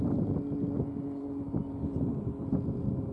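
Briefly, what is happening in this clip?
Radio-controlled model airplane's motor and propeller running as it taxis and takes off, under heavy wind buffeting on the microphone.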